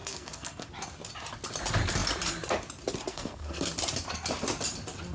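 Toy poodles' claws clicking and skittering on a hard glossy floor as the dogs scamper about, in irregular clusters of quick ticks. A short falling vocal cry comes near the end.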